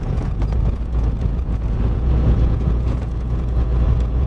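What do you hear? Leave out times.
Box truck's engine running with road noise, a steady low drone that shifts a little in pitch.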